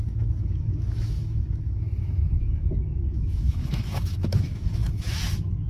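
Steady low wind rumble on the microphone, with water lapping against the canoe's hull and a few faint light knocks; a short splash-like hiss about four and a half seconds in.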